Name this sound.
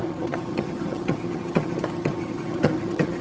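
stylus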